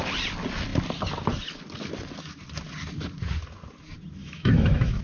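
A man straining and grunting while working a stuck lug nut loose with a hand wrench, with irregular scraping and knocking of the tool. A sudden loud burst comes about four and a half seconds in.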